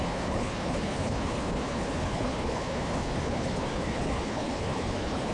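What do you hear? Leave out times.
Whitewater of a boulder-strewn mountain stream rushing over rocks and small cascades, a steady, even rush of water that never lets up.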